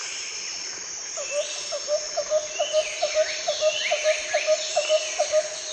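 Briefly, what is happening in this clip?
Several birds chirping and calling over a steady high insect drone.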